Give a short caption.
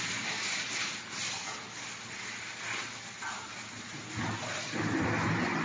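Plastic bottle granulator with a 37 kW motor running.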